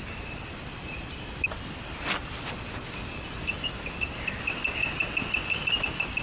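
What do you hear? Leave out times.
Male Eiffinger's tree frog calling from a bamboo-stump pool.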